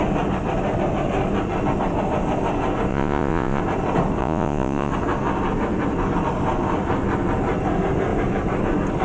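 Handheld gas torch running with a steady, even hiss-roar of flame, played over wet acrylic pour paint to bring the cells up round.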